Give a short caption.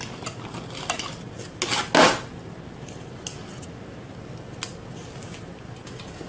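A small dog's paws and claws knocking and scraping a tin can and a cardboard box on a glass-topped table: a handful of sharp clacks.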